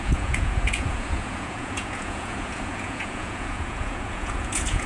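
Panipuri being eaten by hand: scattered light clicks and crackles as crisp hollow puri shells are cracked, dipped and bitten, with one low thump about a third of a second in over a low rumbling background.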